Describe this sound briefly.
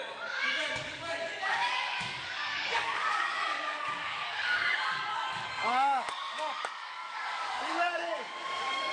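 Volleyball being played in a gymnasium: several thuds of the ball being struck and hitting the floor, over continuous chatter and calls from players and spectators.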